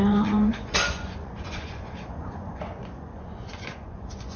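A short hummed voice fades out at the start, and a sharp click follows about a second in. Near the end a water brush scrubs quickly in a paint well of a watercolour palette, a fast run of scratchy rubbing strokes as it picks up pigment.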